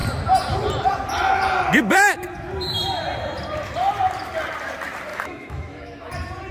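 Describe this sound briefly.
A basketball bouncing on a hardwood gym court during play, under the chatter and calls of spectators and players in a large gymnasium.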